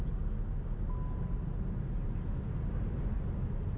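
Steady road and wind noise inside the cabin of a Volkswagen ID.3 electric car at autobahn speed, around 130–140 km/h: a constant rumble heaviest in the low end. A short, thin steady tone sounds about a second in.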